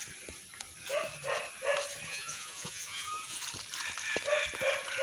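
Domestic ducks quacking faintly, several short quacks in two bunches, one about half a second in and one near the end.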